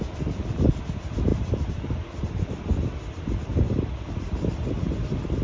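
Colouring on paper on a tabletop: irregular back-and-forth scribbling strokes, heard as a dull rubbing with soft knocks several times a second.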